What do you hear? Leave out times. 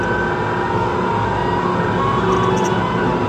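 Delta 3D printer printing: its stepper motors whine in short steady tones that jump from pitch to pitch as the print head moves, over a constant hum.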